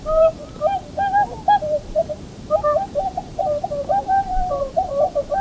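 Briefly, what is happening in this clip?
Whooper swans calling.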